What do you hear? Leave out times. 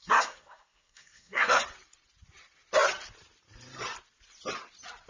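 Dog barking repeatedly.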